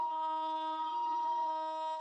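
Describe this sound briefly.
Indian Railways locomotive horn sounding two long blasts back to back, with only a brief break between them. After the horn stops, the rumble and rail clatter of the trains running side by side grow steadily louder.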